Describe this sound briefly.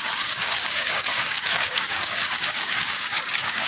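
Heavy tropical rain falling steadily, a dense even hiss of drops with many small ticks, mixed with the rush of runoff in a flooded canal.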